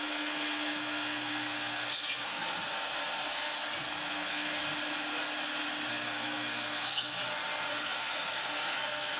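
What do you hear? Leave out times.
CNC wood router spindles running steadily while cutting: a continuous high whine.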